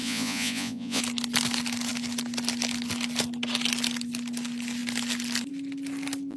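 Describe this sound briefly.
Plastic bubble mailer crinkling and rustling as it is handled and its flap is folded and pressed shut.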